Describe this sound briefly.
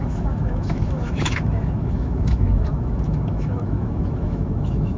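Road and engine noise inside a moving car's cabin, a steady low rumble, with faint voices coming and going over it.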